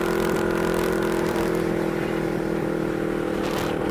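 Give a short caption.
CFMoto 400NK motorcycle's parallel-twin engine running at a steady cruising speed, with wind rushing past the helmet-mounted microphone.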